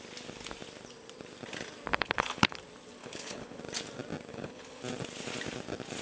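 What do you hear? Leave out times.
Asian honeybee (Apis cerana) colony buzzing steadily as the bees swarm over their nest.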